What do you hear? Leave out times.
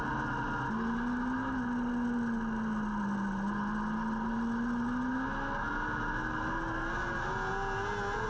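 A restrictor-class dirt track sprint car's engine heard from inside the cockpit.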